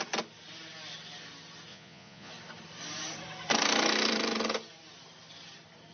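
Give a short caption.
Cordless drill driving screws into a hardwood frame in several short bursts, some of them breaking into rapid clicking.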